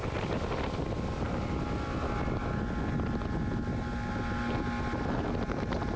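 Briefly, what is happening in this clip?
Motorboat engine running steadily underway, with wind rushing over the microphone and water noise along the hull.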